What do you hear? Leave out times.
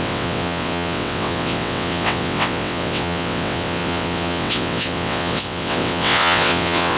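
Light metallic clicks and taps of small parts being handled and fitted in a Saiga 12 shotgun's steel receiver, over a faint steady hiss.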